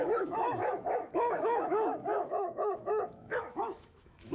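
Dogs barking in a rapid run of barks, several a second, easing briefly near the end.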